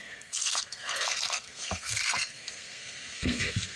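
Footsteps crunching through dry leaves and dirt: several short crisp crunches, one after another, as someone walks.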